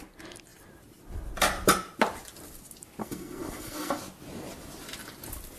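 Knife dividing sticky dough in a plastic tub: a few light clicks and knocks of the blade against the tub around one and a half to two and a half seconds in, over soft scraping and handling noise.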